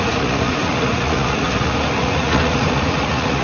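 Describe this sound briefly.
Electric fan running with a steady hum.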